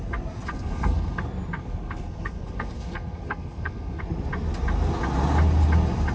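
Semi-truck cab: the turn signal clicks steadily about three times a second over the diesel engine's low rumble. The clicking fades about four and a half seconds in as the engine grows louder.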